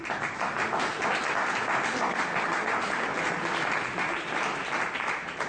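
Audience applauding: dense, sustained hand-clapping from many people, fading out near the end.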